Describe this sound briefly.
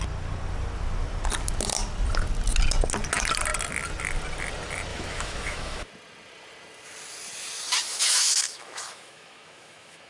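A car's tyre rolling slowly over plastic LED light bulbs, their shells cracking and popping one after another over a low engine and tyre rumble.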